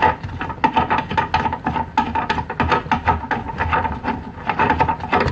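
Plastic toilet-seat mounting nut being unthreaded by hand from under the bowl: a run of quick, irregular clicks and scrapes of plastic threads and gloved fingers.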